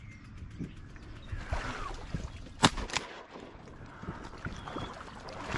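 Tule reeds rustling and brushing close by, then a shotgun shot a little past two and a half seconds in, followed a third of a second later by a second, weaker sharp crack.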